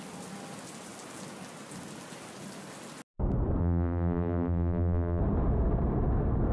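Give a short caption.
Heavy rain pouring, an even hiss with scattered drop ticks.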